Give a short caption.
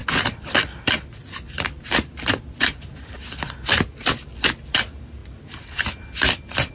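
A tarot deck being shuffled by hand.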